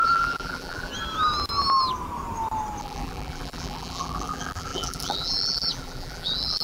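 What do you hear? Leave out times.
Siren wailing, its pitch rising and falling slowly in about four long sweeps, the last one fainter. A few short, high chirping calls from a bird come over it.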